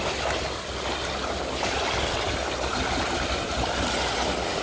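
Outboard motor of a pontoon boat running faintly and steadily at low speed, with small waves lapping.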